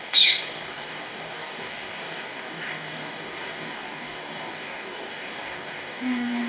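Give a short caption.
Caged parrots calling.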